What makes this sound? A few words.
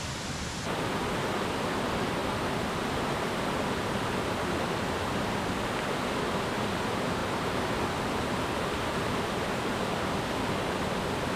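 stream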